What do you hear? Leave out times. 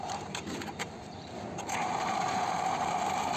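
Plastic toy army jeep pushed by hand over gritty concrete, its wheels rolling and grinding with a steady whirr.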